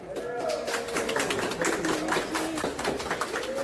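Audience applause, many hands clapping at once right after the orchestra's last note has died away, with voices calling out and cheering over the claps.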